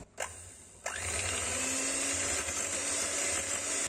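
Electric hand mixer switched on after a click, running steadily from about a second in, its beaters whipping cold milk and chantilly powder into whipped cream in a glass bowl.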